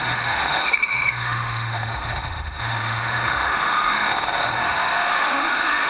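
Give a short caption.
Sports-prototype race car's engine heard from the cockpit at speed, repeatedly rising in pitch under acceleration, with brief breaks at the gearshifts, over constant wind and road noise.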